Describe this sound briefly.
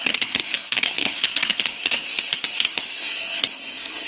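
Aerial fireworks shells bursting in quick succession: a dense, continuous run of sharp bangs and pops over steady crackling.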